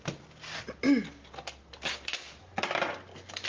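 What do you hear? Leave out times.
Plastic shrink-wrap crinkling and crackling as it is peeled off a cardboard knife box. Sharp clicks and taps come from handling the box.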